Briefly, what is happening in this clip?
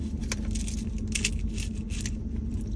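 Paper wrapper crinkling and crunchy bites and chewing of a flaky cromboloni (round laminated croissant pastry), in scattered short crackly bursts. Under it runs a steady low rumble inside a car.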